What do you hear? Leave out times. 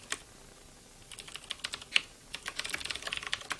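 Computer keyboard typing: a few scattered keystrokes.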